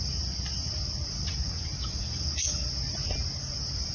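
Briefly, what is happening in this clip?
Steady high-pitched chorus of insects, crickets by the sound, over a low rumble, with a few short sharp chirps breaking through.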